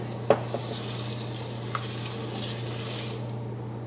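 Wooden spoon stirring Saskatoon berries in water in a stainless steel pot: a soft, watery swishing with a light knock of the spoon about half a second in.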